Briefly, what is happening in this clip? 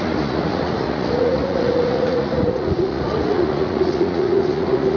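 Subway train noise at an elevated platform: a steady, loud rail rumble with a whine that steps down in pitch, as an R179 subway train stands with its doors opening.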